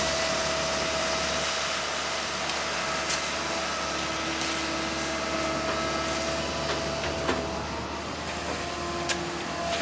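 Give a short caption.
Tracked excavator running steadily while moving backfill dirt, its engine humming with a held whine that shifts in pitch now and then. A few sharp knocks stand out against the hum.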